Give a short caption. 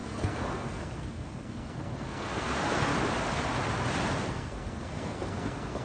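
Small waves breaking and washing up a sandy beach.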